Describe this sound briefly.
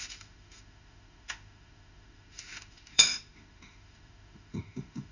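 Scattered clinks of a metal spoon against a ceramic bowl and plates while wonton filling is scooped onto wrappers.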